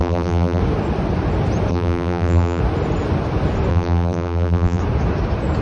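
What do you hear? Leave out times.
Rough sea surf breaking continuously on the shore, a steady wash of waves with wind.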